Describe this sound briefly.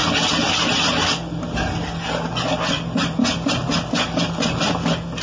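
Thin cake batter being beaten by hand in a plastic bowl.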